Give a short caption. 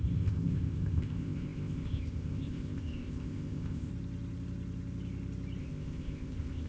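An engine running steadily with a low hum that slowly fades. Faint bird chirps sound over it.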